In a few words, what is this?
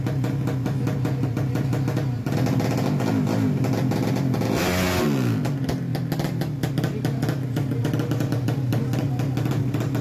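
motorcycle engine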